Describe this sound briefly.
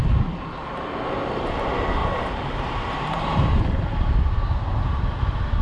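Wind buffeting the microphone and a low road rumble while riding a Dualtron Thunder electric scooter.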